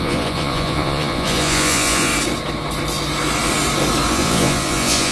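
Bench grinder motor running with a steady hum while a piece of buffalo horn is pressed against the spinning wheel to grind it round. The rasping grind comes in strongly about one and a half seconds in and eases briefly near the middle.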